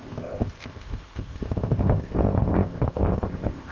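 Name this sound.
wind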